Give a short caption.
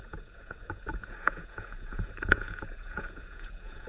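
Muffled underwater sound picked up by a camera submerged in a pond: a low watery rumble with scattered small clicks and knocks.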